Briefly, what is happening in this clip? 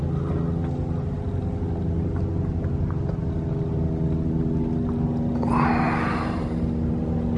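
Steady motor hum with several pitched tones.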